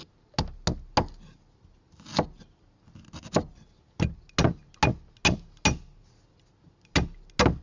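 Large kitchen knife chopping fresh root on a thick round wooden chopping block: sharp wooden knocks, a few spaced strokes at first, then a quick run of about five strokes in the middle and three more near the end.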